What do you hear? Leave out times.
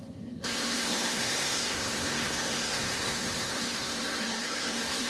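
Double Fairlie steam locomotive Merddin Emrys blowing off steam.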